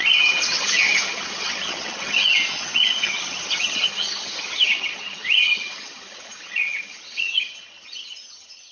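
Birds singing outdoors: a series of short, sweeping chirps repeating every second or so over a steady hiss of open-air ambience, fading out near the end.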